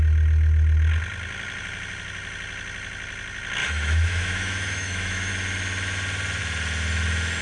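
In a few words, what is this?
diesel engine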